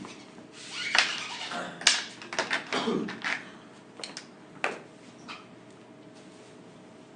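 A cluster of sharp clicks and knocks with short rustles in a lecture room, the loudest about a second and one and a half seconds in, a last click about four and a half seconds in. Then only a faint steady hum remains.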